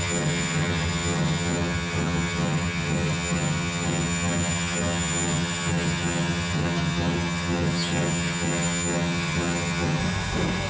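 Steam locomotive hissing steadily as it vents steam, with a low pulsing beneath it about one and a half times a second.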